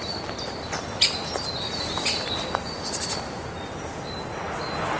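Woodland birds calling with thin, high, drawn-out notes, broken by a few short sharp clicks or snaps, the loudest about a second in.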